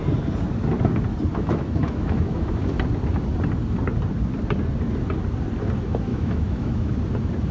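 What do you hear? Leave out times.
Steady low rumble of a running London Underground escalator in its shaft.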